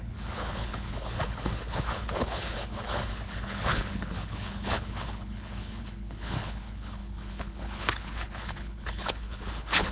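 Cotton karate belt and gi rustling and brushing as hands wrap, pull and knot the belt, with scattered soft clicks over a steady low hum.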